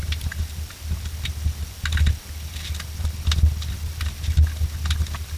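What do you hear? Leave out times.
Scattered small clicks and taps from hands and tools working on an ATV's wiring harness, over a steady low rumble.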